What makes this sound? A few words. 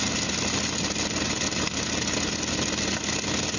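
aircraft engine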